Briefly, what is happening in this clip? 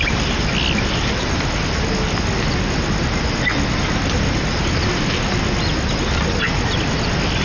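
An insect trilling steadily at one high pitch without a break, with a few scattered short chirps and a constant low rumble underneath.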